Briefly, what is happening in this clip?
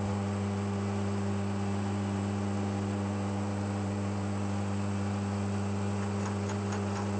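Milling machine running steadily with a double-angle cutter taking a pass along a brass clamp jaw, giving a steady hum from the motor and spindle.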